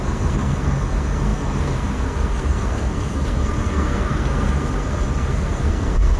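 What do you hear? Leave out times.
Steady low rumble with a faint hiss: background noise with no distinct event.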